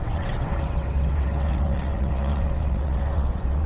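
Outdoor ambience: a steady low rumble with a faint, high-pitched insect buzz that fades in and out.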